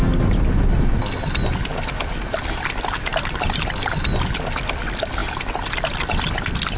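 A wolf lapping water from a basin: an irregular run of small wet laps and splashes.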